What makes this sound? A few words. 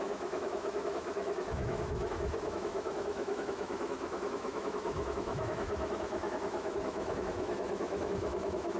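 engine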